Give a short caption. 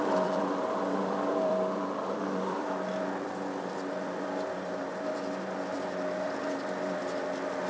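Small lawn mower engine running steadily under load while cutting grass, with the level swelling slightly a couple of times.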